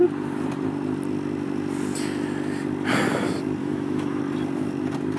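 Sport motorcycle engine idling steadily in stopped traffic, with a short rush of noise about three seconds in. A loud held tone cuts off just after the start.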